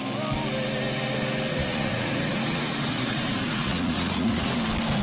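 John Deere 8345R Super Farm pulling tractor's diesel engine running hard under load down the pulling track, a loud steady drone whose pitch wavers about two-thirds of the way through.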